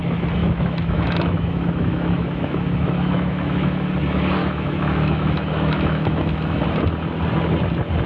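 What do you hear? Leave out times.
Motorcycle engine running steadily while riding, with wind buffeting the microphone.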